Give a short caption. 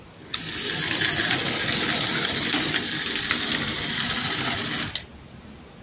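Tyco HO-scale EMD SD24 model locomotive running along the track, its small electric motor and gears giving a steady whir with a few faint clicks.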